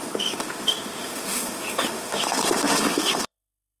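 A young chick held in the hand peeping a few times with short high cheeps, then a louder burst of scuffling and wing flapping as it struggles while being given an eye-drop vaccine. The sound cuts off suddenly about three and a half seconds in.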